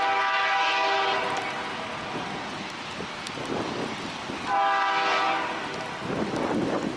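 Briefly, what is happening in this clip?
Diesel locomotive's air horn sounding for a grade crossing.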